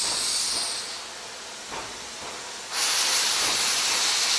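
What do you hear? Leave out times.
Clover Valley Lumber Co. No. 4 steam locomotive blowing steam from its open cylinder drain cocks in a loud, continuous hiss.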